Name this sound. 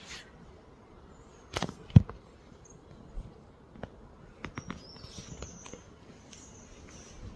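bird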